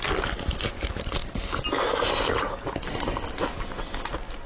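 Close-miked eating sounds of a cooked spiny lobster piece being bitten into and pulled apart by hand: scattered sharp clicks and crackles of shell, with short scraping noises.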